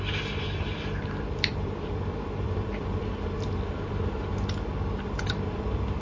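A person chewing and biting soft food, with a short rustle about half a second in and a few small mouth clicks and smacks over a steady low hum.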